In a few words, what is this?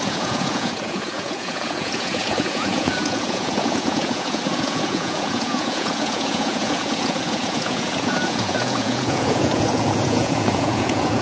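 flowing water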